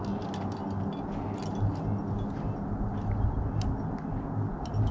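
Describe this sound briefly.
Low, steady wind rumble on the microphone, with scattered small clicks and rustles of climbing gear and rope being handled at the belay.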